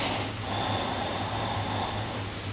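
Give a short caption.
A person breathing slowly and deeply while holding a yoga pose.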